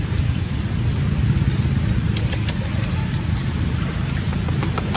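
Steady low rumble of an engine running, with a few faint sharp clicks.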